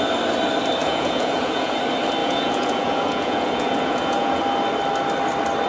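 O gauge model freight train rolling past on its track: a steady rumble of wheels on the rails, with a thin steady whine and faint scattered clicks.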